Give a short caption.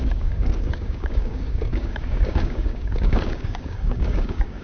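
Wind rushing over the helmet-camera microphone, with the rattle and knocking of a Knolly mountain bike descending a rough dirt-and-rock trail at speed: tyres on loose gravel, and chain and parts clattering over bumps.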